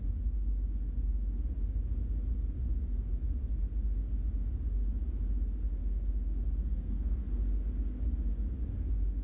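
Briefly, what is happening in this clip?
A steady, low rumbling drone that holds at an even level throughout, with no distinct events.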